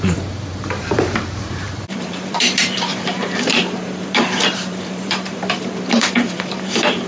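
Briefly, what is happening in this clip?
Cut hot dog pieces dropping into a stainless steel bowl, making irregular light clinks and taps, with a faint steady hum underneath.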